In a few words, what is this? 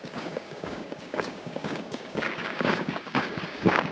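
footsteps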